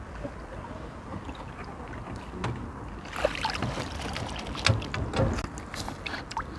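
Hooked crucian carp thrashing and splashing at the water's surface as it is drawn in. A burst of splashes begins about halfway through, with a sharp knock near the end.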